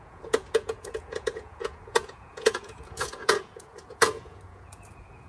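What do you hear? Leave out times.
A wrench working on the bolts under a deer feeder's motor box: irregular clusters of sharp metallic clicks and clinks.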